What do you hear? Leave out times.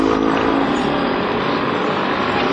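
Motorcycle engine running steadily while riding along a road.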